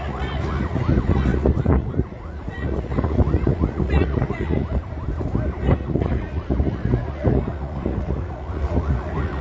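A convoy escort siren yelping, sweeping up and down about four times a second, over the rumble of vehicle engines in slow traffic.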